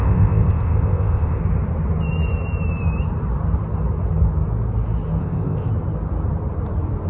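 Steady low outdoor background rumble and hiss, with one faint thin high-pitched tone lasting about a second, roughly two seconds in.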